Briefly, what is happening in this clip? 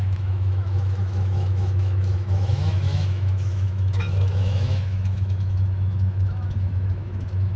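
Steady low drone of the diesel engine on a railway track-laying machine running continuously.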